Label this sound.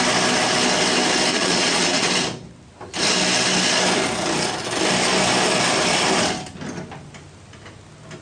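power ratchet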